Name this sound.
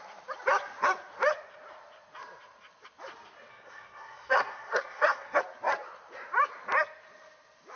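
dog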